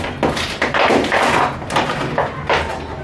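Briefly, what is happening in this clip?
Cling film and a clear plastic takeaway container crinkling and crackling as they are pulled and peeled open by hand.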